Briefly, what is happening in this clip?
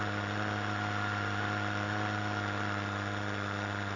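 The motor of a radio-controlled model glider running with a steady hum.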